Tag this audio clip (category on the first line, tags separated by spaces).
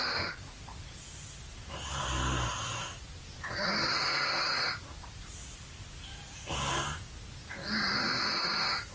Sound effects > Human sounds and actions
bedroom breathing human male man night rest sleep sleeping snore snoring voice